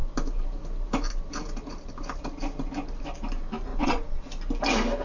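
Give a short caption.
Hex driver and nut driver working M3 screws and nyloc nuts into a carbon-fibre frame: scattered light metal clicks and scraping of tool tips on the fasteners.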